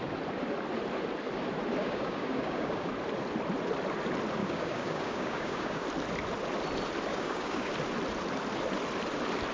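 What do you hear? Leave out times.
Fast river current rushing steadily over rocks and through white-water riffles, the river running high after the previous days' rain.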